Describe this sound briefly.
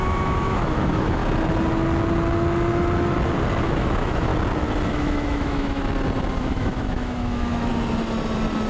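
Honda CB1000R inline-four engine accelerating through the gears.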